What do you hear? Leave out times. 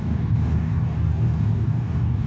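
Steady road noise of a car driving at speed, a low tyre and engine rumble heard from inside the cabin.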